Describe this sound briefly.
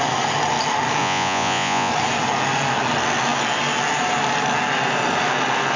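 Several go-kart racing engines buzzing at once without a break, their pitch rising and falling as the drivers come off and back on the throttle.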